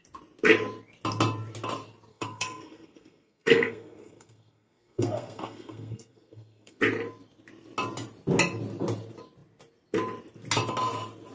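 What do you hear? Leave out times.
Handfuls of wet, soaked chickpeas dropped into a metal pressure cooker, clattering on the metal in irregular bursts.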